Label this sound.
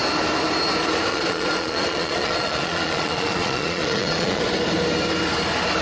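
vacuum cleaner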